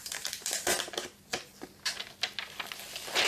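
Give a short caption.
Clear plastic protective film being peeled off the back of a smartphone, crackling and crinkling in a run of small snaps.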